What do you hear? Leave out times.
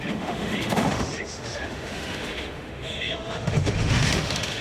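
Four-man bobsled sliding down the ice track.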